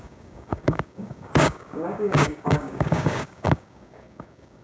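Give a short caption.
Irregular clicks and soft thumps from the phone being handled.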